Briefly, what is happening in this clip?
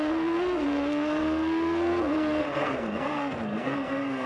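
Suzuki Hayabusa inline-four motorcycle engine in a Fiat X1/9-based race car, heard from inside the cockpit at racing pace. The revs climb and fall again and again through the corners.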